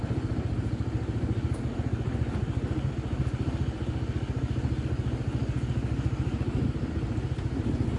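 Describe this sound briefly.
Motorcycle engine running steadily while riding along a lane.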